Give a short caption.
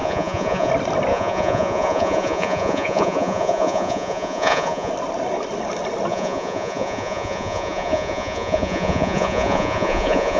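Underwater sound picked up through a dive camera's housing.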